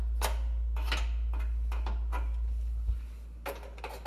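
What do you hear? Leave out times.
Sharp metallic clicks and knocks as the hinge lock of an oven door is worked by hand and with a screwdriver to release the door.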